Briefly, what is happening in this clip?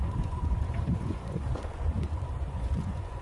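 Wind buffeting the microphone in an uneven low rumble, with a faint steady high tone under it.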